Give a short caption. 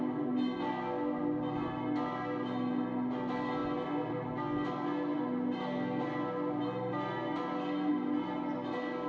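Full peal of four swinging church bells, the two largest in D and B, ringing together with overlapping strikes and no set pattern, their deep tones sounding on under each new stroke.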